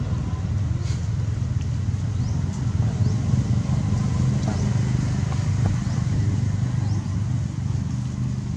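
Steady low rumble like a running engine, with faint, short, rising high chirps every second or two.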